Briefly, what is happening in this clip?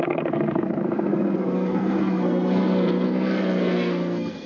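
Heavy engine running with a fast, even throb.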